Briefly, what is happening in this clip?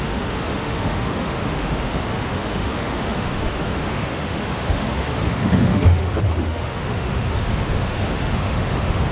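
Steady loud rush of water, like a waterfall.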